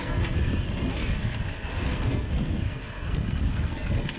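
Wind buffeting the microphone over the rumble and rattle of a mountain bike rolling along a dirt trail, with a few light clicks.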